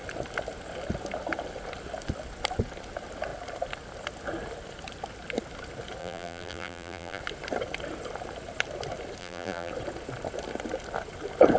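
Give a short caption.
Underwater sound picked up by a camera in a waterproof housing below the surface.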